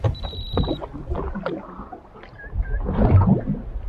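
Water slapping and splashing against the hull of a small boat in uneven bursts, loudest about three seconds in.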